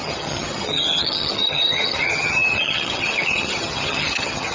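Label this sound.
birds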